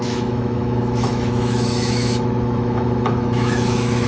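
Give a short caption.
Cabinet scraper with a freshly sharpened burr being drawn along the edge of a hardwood strip, making hissing scraping strokes: a faint one early.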